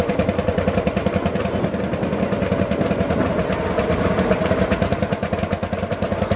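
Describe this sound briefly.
Two KL Bulldog single-cylinder hot-bulb two-stroke tractor engines running together with a fast, even exhaust beat as the coupled rig drives along.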